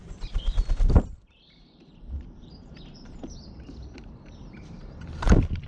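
Feral pigeon's wings clattering in a rapid run of flaps for about a second, then another short burst of wing flapping near the end. Small birds chirp faintly in between.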